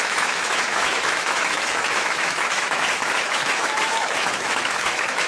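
Audience applauding, dense clapping from many hands.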